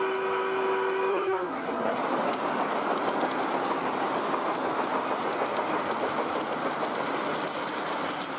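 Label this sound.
model train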